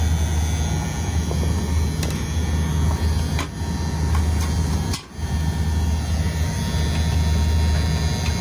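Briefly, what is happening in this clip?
Reach-in freezer's electrical contactor buzzing with a steady, low mains hum, with a few light clicks of handling. The buzz is the sign of a failing contactor that needs replacing.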